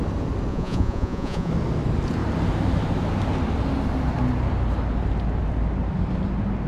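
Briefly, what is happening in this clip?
Street traffic.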